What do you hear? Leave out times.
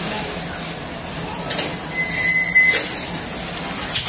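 Conveyor bread-oven and bakery machinery running steadily with a low hum.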